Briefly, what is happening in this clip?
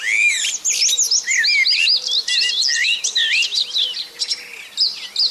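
A male common blackbird sings phrase after phrase with short pauses between them.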